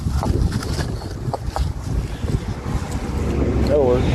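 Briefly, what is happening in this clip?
Wind buffeting the microphone as a low rumble, with footsteps crunching through dry grass and leaves as scattered clicks.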